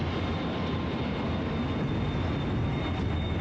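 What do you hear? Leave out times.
Amtrak Superliner bilevel passenger cars rolling past close by: a steady rumble of wheels on rail with high wheel squeal coming and going.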